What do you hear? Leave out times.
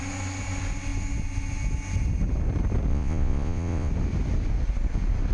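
Hexacopter's six electric motors and propellers whirring in a steady whine of several pitches.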